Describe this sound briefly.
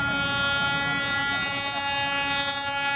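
A diesel locomotive's horn sounding one long, steady blast that grows louder as the train approaches.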